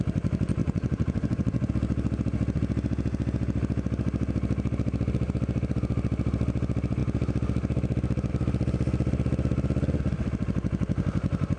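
Kawasaki Ninja 650R's parallel-twin engine running at low road speed, heard from the rider's seat, with a steady, even exhaust pulse. Its note changes about ten seconds in.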